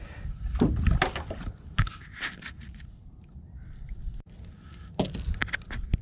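Scattered clicks, scrapes and a light metallic jangle as a largemouth bass is landed by hand at the boat side, the popper lure's hooks rattling at its mouth. The clicks come thicker in the second half.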